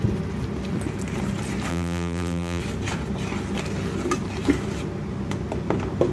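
Wooden spatula stirring and scraping around an aluminium kadai, with irregular light knocks against the pan. Underneath is a steady sizzle of the mashed banana and sugar cooking in the pan.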